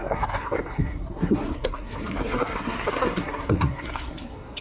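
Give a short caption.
Canoe paddle strokes: the blade dipping and pulling through the water with irregular splashes and drips, and water sloshing along the canoe's hull.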